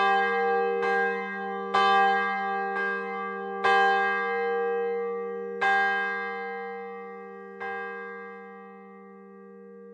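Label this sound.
church bell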